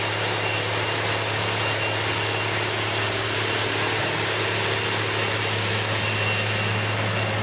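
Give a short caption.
Large articulated diesel tractors, a Rába 300 and a Kirovets K-701, running steadily under load while pulling ploughs, with a strong low engine hum.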